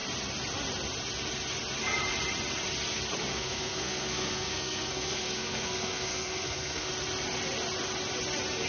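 Steady machinery noise from a large injection molding machine and its robot: an even hiss, with a steady hum that comes in about two seconds in.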